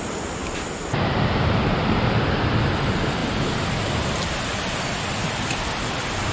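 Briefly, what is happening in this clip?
Steady rush of flowing water from a rainforest river and waterfall.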